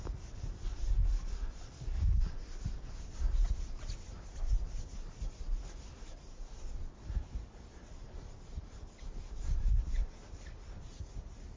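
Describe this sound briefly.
A chalkboard being wiped clean with an eraser: rapid back-and-forth scrubbing strokes that run on with short breaks, with a few dull low thumps among them.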